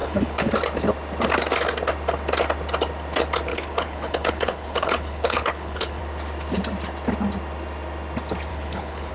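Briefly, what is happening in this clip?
Hand tools, a small wrench and locking pliers, working a nut on a car's frunk latch mechanism: bursts of rapid clicking and metal clatter as the part is tightened and loosened. A steady low hum runs underneath.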